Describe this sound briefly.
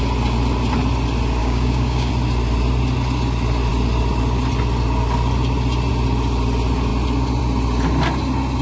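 Heavy diesel engine running steadily at low revs.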